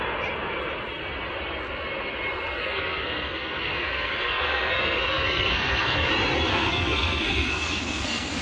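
Antonov An-124's four Progress D-18T turbofans on final approach, growing louder as the aircraft comes low overhead, with a higher whine joining near the end. Gusty wind rumble on the microphone underneath.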